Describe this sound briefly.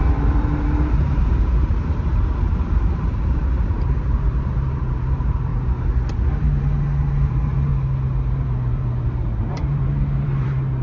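Ferrari F355's 3.5-litre V8 engine heard from inside the cabin under way. Its note climbs in pitch and drops back at several gear changes, with long steady cruising stretches in between, over a constant rumble of road and wind noise.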